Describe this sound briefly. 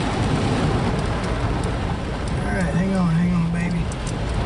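Heavy, wind-driven rain hitting a car's windshield and body, heard from inside the car as a loud, steady rush.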